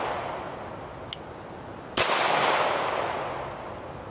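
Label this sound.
pistol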